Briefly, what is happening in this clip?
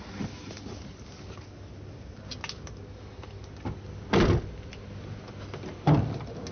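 A few knocks and thumps from someone moving through the open doorway of a Mercedes-Benz Sprinter van's cab.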